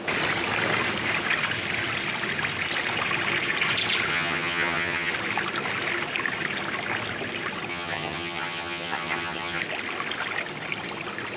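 Water churned by a dense shoal of small fish at the surface of shallow pond water: a continuous patter of many tiny splashes. It starts suddenly about half a second in and slowly fades toward the end.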